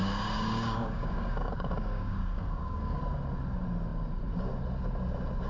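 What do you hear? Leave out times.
Twin-turbo flat-six of a 2021 Porsche 911 Turbo S with sport exhaust, heard from a camera on the car's body, pulling under acceleration.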